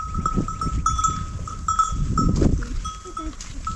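Bells on grazing goats and sheep clinking irregularly, several short rings a second, over a low rumble that swells a little over two seconds in.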